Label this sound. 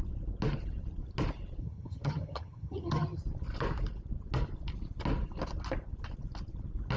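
basketball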